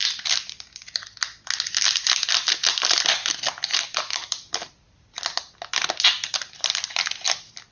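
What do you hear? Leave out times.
Foil trading-card booster pack wrapper being torn open and crinkled by hand: a run of crackling rustles in irregular bursts.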